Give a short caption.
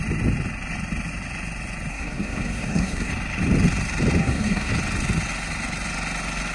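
Diesel engine of a BCS self-propelled reaper binder running steadily while it cuts wheat.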